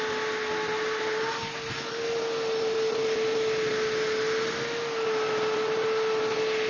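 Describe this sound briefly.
Electric drill with a sanding disc in its chuck, spinning against a steel knife blade: a steady motor whine over a rough abrasive hiss.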